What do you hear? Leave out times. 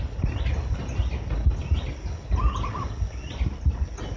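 Zebra dove calling.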